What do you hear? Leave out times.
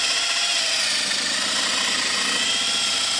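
Cordless drill running steadily, a whining motor tone as its step drill bit cuts a hole through a plastic bucket lid.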